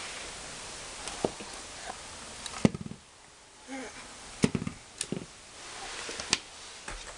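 A few dull knocks and thuds on a hardwood floor as a baby bangs an apple and its hands on the boards. The loudest knock comes about two and a half seconds in, followed by a quick cluster of knocks a couple of seconds later.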